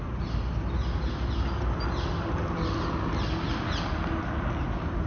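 Birds chirping: a run of quick, high, falling notes through the middle, over a steady hum of outdoor background noise.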